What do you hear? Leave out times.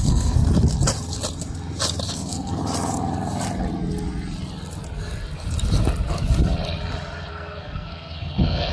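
Beach ambience.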